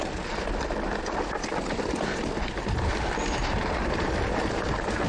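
Mountain bike riding over a dry, loose trail: tyres crunching on stones and the bike clattering with many small irregular knocks, over a steady low rumble.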